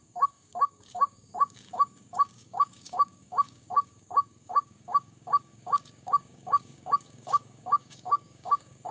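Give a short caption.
White-breasted waterhen calling.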